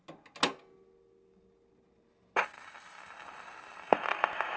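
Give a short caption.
A few sharp clicks.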